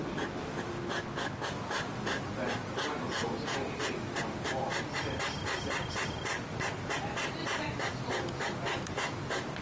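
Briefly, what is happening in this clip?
Courting European hedgehogs huffing and snorting.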